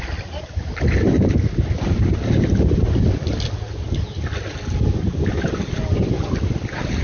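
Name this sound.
wind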